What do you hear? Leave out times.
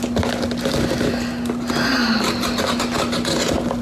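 Packing tape on a small cardboard box being scratched at and torn open by hand, with rustling, crinkling and small irregular clicks.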